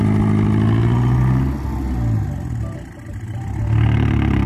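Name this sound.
truck engine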